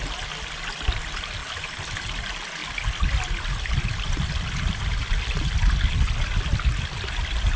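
Running water trickling steadily, with a low wind rumble on the microphone growing from about two and a half seconds in.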